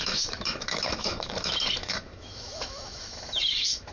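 Plastic makeup cases and compacts clicking and clinking as they are handled, a quick run of sharp clicks for about two seconds. Then a softer hiss, and a brief high-pitched sound just before the end.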